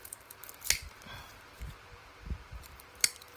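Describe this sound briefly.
Diagonal side cutters snipping through the copper magnet wire of a power-drill stator's old winding: a series of sharp snips and clicks.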